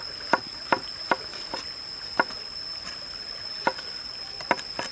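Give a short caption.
Kitchen knife chopping on a wooden cutting board while mushrooms and a green chili are cut.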